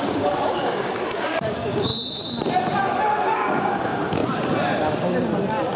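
Basketball game in a sports hall: a ball bouncing on the court and players and spectators calling out, echoing in the hall. A brief, steady, high whistle sounds about two seconds in.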